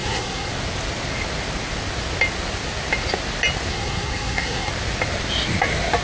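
About half a dozen light, irregular clinks of a utensil against a small metal skillet as fry bread frying over a campfire is poked and checked, over a faint steady hiss.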